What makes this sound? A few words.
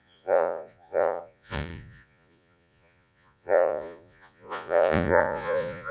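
dog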